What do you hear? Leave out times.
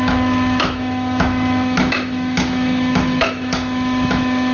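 Hand wood-carving chisel cutting a floral relief into a hardwood board.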